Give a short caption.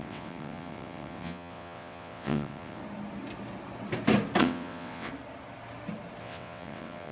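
HCH1550 duct seam closer running with a steady hum, under irregular metallic clanks and bangs of galvanized sheet-metal duct being worked as its seam is closed.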